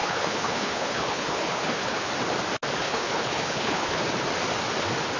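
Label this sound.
falling water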